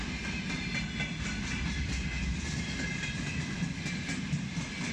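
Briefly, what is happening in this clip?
Freight train of open gondola wagons and tank cars rolling past at close range: a steady rumble of steel wheels on rail with a running clatter of wheels over rail joints.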